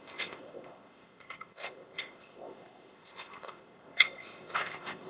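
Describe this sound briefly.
Baked cookies being picked off a parchment-lined baking tray and set one by one onto a plate: about a dozen light, irregular clinks and taps, some ringing briefly.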